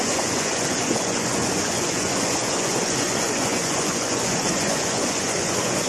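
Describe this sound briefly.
Small rocky river rushing over boulders in a short cascade: a steady splash and rush of running water.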